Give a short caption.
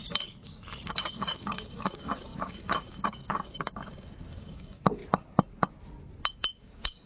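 Stone pestle pounding and grinding dry-roasted cumin seeds in a small stone mortar: sharp knocks and clinks of stone on stone.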